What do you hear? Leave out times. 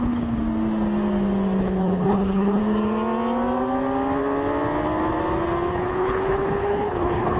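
Onboard sound of a Suzuki 1000cc superbike engine at racing speed.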